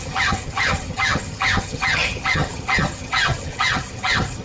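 Multi-pump pneumatic air gun being hand-pumped to charge it, stroke after stroke at about two and a half strokes a second. Each stroke gives a short squeak and a low thump.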